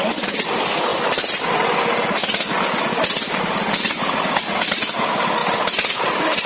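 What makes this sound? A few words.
tiller engine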